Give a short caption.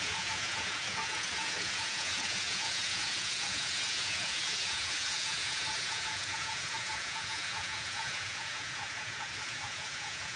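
HO scale Bachmann model train running on the layout.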